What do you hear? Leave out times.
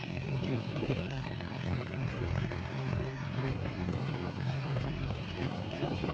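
Tractor-driven wheat thresher running steadily: the tractor engine turns the thresher's belt pulleys through a drive shaft, with a steady low engine hum under the rushing noise of the threshing machinery.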